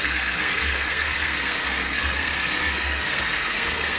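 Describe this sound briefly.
Homemade band sawmill running steadily without cutting, an even hiss with a steady high hum, while a low rumble comes and goes beneath it.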